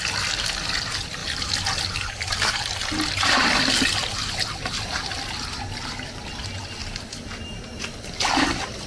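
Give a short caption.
Water sloshing and trickling.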